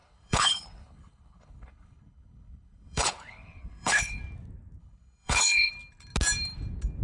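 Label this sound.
gunshot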